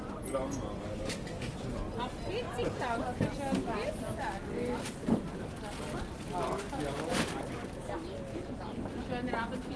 Lauben, Bern, Altstadt, Arkaden, Flanieren Richtung Zytglockenturm, Dialekt: Zytgloggeturm, Bärn du edle Schwyzer Stärn
Bern, Schweiz, 10 June